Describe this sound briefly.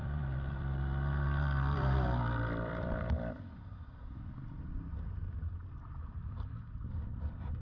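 Side-by-side UTV engine revving.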